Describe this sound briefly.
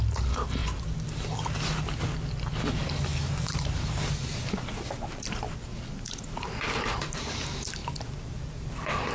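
Close-miked chewing and wet mouth sounds of a man eating meatloaf, with small clicks of a metal fork against the plate.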